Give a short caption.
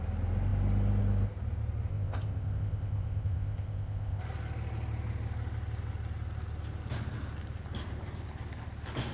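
Pickup truck engine idling steadily.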